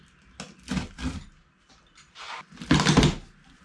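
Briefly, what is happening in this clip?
A cardboard box being cut and torn open.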